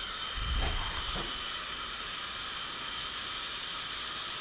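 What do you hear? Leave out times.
Dental suction running with a steady hiss and a faint high whine.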